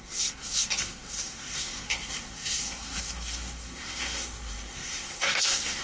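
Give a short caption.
Wiping strokes over tiles with white vinegar, rubbing off the first layer of grime.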